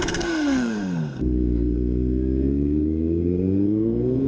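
Motorcycle engine revving: a throttle blip whose pitch falls back, then the engine note climbing steadily as the bike accelerates away.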